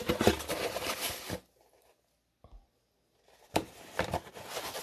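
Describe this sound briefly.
Cardboard box being opened and handled: rustling and scraping of cardboard and packing foam.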